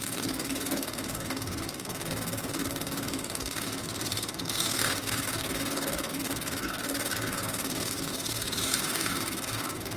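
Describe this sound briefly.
Gouge cutting a spinning pear bowl on a wood lathe: a steady hiss of shavings being cut, swelling louder over several passes, above the lathe motor's hum.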